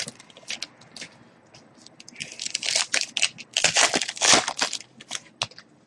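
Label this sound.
foil wrapper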